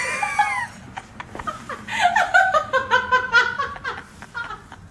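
A person laughing in a quick run of short bursts for about two seconds, starting about two seconds in, with a brief high gliding cry right at the start.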